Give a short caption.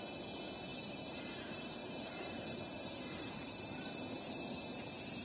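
Chorus of insects.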